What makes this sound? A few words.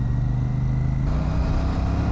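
motorcycle engine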